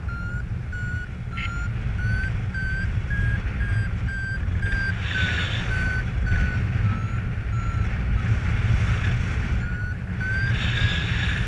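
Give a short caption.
Paragliding variometer beeping in quick repeated pulses.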